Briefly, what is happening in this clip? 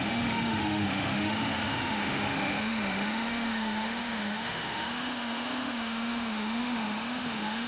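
International Harvester light limited super stock pulling tractor's diesel engine under full power, dragging a weight-transfer sled.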